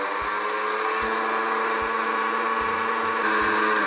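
Electric mixer grinder (mixie) running steadily at speed with its steel jar, grinding chocolate biscuits into powder.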